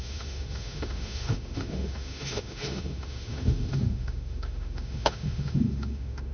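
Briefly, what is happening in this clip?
A car on the move, heard from inside: a steady low rumble of engine and road, with many light ticks and clicks over it.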